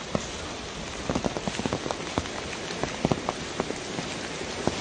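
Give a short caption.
Mountain stream cascading over rocks: a steady rush of water with frequent small splashes and drips over it.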